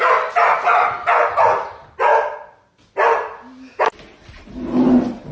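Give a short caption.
A dog barking.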